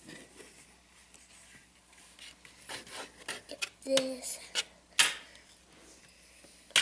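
Table knife scraping and tapping on a metal baking sheet while cutting through Play-Doh: a run of scrapes starting about two seconds in, with several sharp clicks of the blade striking the pan.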